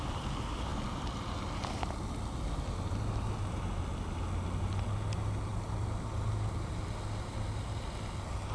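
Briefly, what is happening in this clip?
Steady low rumble of wind on the microphone, with a few light clicks from handling the fish and tackle.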